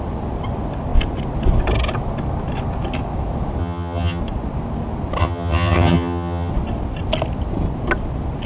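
Small birds at a wooden log feeder: scattered taps and clicks of feet and beaks on the wood and seed, with a louder thump about six seconds in as a white-breasted nuthatch lands and another near the end as it leaves, over a steady low rumble.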